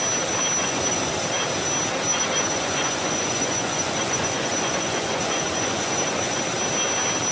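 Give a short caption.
Steady rushing hiss with a thin, high, unwavering whine running through it.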